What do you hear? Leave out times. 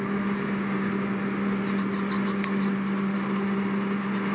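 Forage harvester chopping maize while a tractor keeps pace alongside, both running steadily: a constant machine drone with a strong, even hum.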